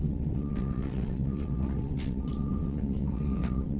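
A vehicle's reversing alarm beeping at one steady pitch, about once a second, over a low engine rumble, with a few faint clicks about halfway through.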